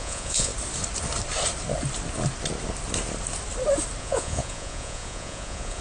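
Pug giving a few short grunts that fall in pitch. About half a second in a match is struck with a sharp scrape, the loudest sound.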